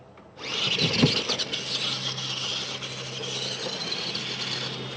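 Radio-controlled monster trucks launching off the start about half a second in and racing across a dirt track: a gritty whir of motors, gears and tyres churning loose dirt, with a thud about a second in.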